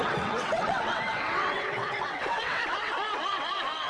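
A crowd laughing heartily together, with hands clapping beneath the laughter.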